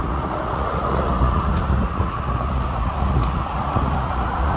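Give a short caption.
Road traffic on a nearby highway bridge: cars and trucks passing in a steady, continuous stream of tyre and engine noise with a low rumble.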